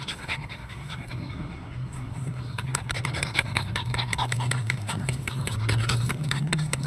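Dog panting in quick, even breaths, which grow louder from about two and a half seconds in.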